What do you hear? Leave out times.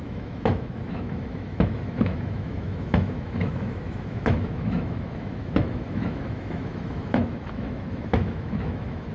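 Aerial fireworks display.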